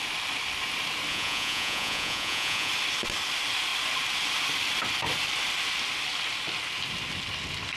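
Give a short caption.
Bacon and butter sizzling in a frying pan, a steady hiss, with a few sharp clicks of a metal spatula against the pan.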